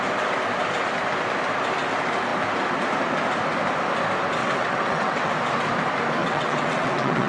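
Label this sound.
model train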